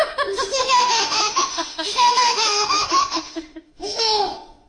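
A toddler girl laughing hard: one long run of belly laughter, then a shorter laugh about four seconds in.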